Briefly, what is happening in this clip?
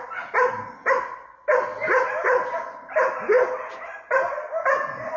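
Hunting dog barking at wild boar it is holding at bay.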